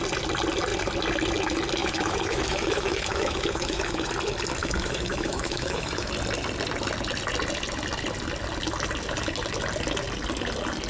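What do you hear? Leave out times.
Dolphin-statue pond fountain pouring a thin stream of water into the pond.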